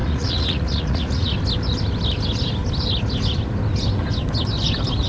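Small birds chirping, a quick run of short falling chirps several times a second, over a steady low background rumble.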